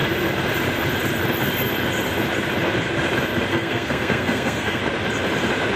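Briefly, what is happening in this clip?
Freight train hauled by a VL11-series electric locomotive running past: a loud, continuous rumble of wagon wheels on the rails.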